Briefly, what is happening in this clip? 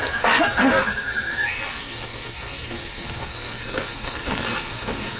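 Steady high-pitched drone of insects, crickets or cicadas, as forest ambience.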